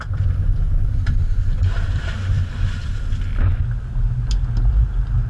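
Dive boat's engine running with a low, steady rumble, starting about a third of a second in, with a few sharp knocks over it.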